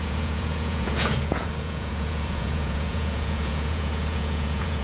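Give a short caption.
Komatsu PC40 mini excavator's diesel engine running steadily under working load, with a scattering of sharp knocks and clanks as it digs out tree stumps.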